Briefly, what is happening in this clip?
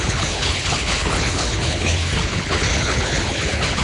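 Freight train of covered hopper cars rolling past close by: a steady rumble, with the wheels clicking in a repeating rhythm over the rail joints.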